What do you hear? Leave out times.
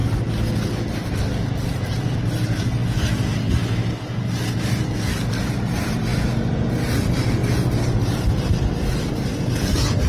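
Paintbrush strokes rubbing paint onto weathered, peeling wooden siding, a steady run of short brushing rasps, over a steady low hum.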